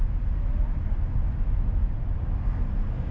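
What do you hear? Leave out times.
A car driving on city streets: a steady low rumble of engine and road noise, with the engine's pitch rising and falling faintly a few times.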